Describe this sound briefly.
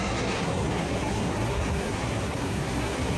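Ocean surf washing steadily against a rock platform, with wind on the microphone.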